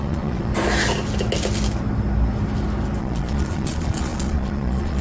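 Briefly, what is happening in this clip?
Coarse kosher salt sprinkled by hand, the grains pattering faintly onto raw beef and a plastic cutting board.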